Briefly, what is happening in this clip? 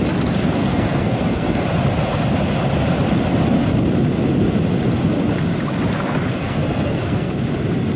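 Chena River water churning out in whitewater from under the lowered flood-control gates, a steady rushing roar.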